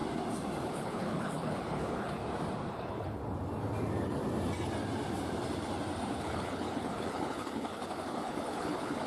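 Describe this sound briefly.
Amtrak passenger train passing close, a steady rumble and clatter of its coach wheels on the rails.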